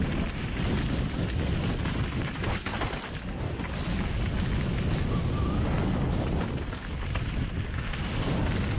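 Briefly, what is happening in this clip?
Mountain bike (Specialized Stumpjumper) riding fast down a dirt trail: steady wind rush on the microphone, with tyres on dirt and leaves and scattered knocks and rattles as the bike goes over bumps.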